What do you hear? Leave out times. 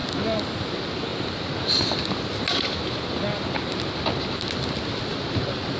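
Scattered sharp slaps and snaps from two pencak silat practitioners sparring.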